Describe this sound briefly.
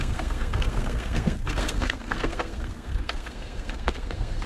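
Wind buffeting an action camera's microphone over the rattle and clatter of a mountain bike riding a bumpy dirt trail.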